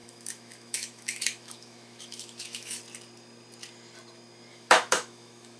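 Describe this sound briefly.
Eggs knocked against a stainless steel bowl and cracked into it.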